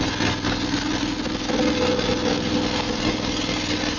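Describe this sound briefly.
A motorboat's engine runs steadily, a low even drone, under a constant rushing noise from the boat moving through wind and water.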